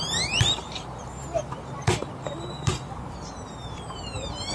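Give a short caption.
A basketball bouncing on an outdoor court: about six sharp thuds at uneven intervals.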